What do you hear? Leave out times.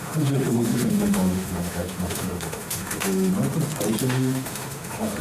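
A man's voice speaking off-microphone, muffled and distant, with a few sharp clicks among it.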